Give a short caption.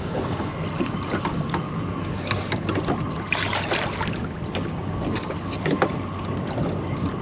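Wind buffeting the microphone and water lapping and slapping against a small boat's hull, in uneven gusts and swells.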